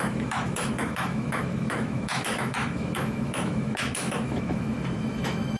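Ping-pong ball clicking off paddles and table in a quick, uneven rally rhythm, over a steady low hum. It cuts off suddenly near the end.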